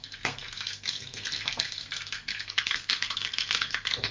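Hot ghee tempering in a small iron ladle crackling and spluttering, with mustard seeds, cumin and curry leaves popping as fast irregular clicks.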